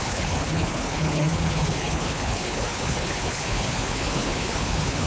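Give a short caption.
A dense, steady hiss of rushing floodwater.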